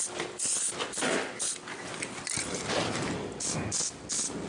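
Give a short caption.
Aerosol can of layout bluing spraying in a string of short hissing bursts, about ten of them, onto a machined steel bearing seat.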